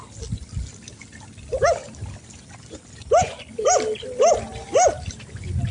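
An animal calling: one short call about one and a half seconds in, then four more about half a second apart, each a quick rise and fall in pitch.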